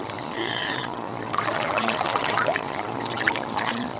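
Hot tub water bubbling and trickling steadily over a low steady hum, with light splashes and drips through the middle as a person moves across the tub.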